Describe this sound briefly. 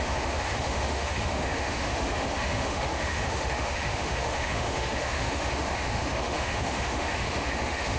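An express train's coaches rushing past at about 130 km/h, a steady loud rumble with the wheels clattering over the rails.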